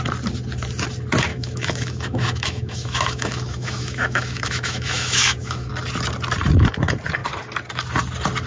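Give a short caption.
Album packaging handled by hand: a plastic sleeve crinkling and tearing, the pages of a photobook flipping, and paper cards being laid down, with many small clicks and taps.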